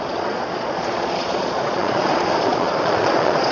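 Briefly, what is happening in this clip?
Fast-flowing river water rushing and splashing around an open canoe's hull as it sits on a playwave.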